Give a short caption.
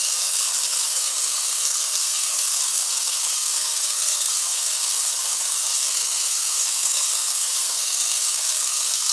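A steady stream of water pouring into a plastic colander basket and splashing on its perforated bottom, an even, unbroken splashing that does not change.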